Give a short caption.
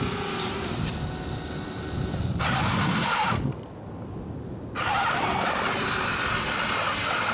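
Electric motors and gearboxes of a radio-controlled toy wheel loader whining in short runs as it lifts, reverses and drives. The pitch rises and falls as the motors start and stop, with two brief pauses.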